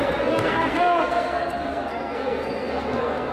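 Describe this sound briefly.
A futsal ball being kicked and bouncing on a hard court.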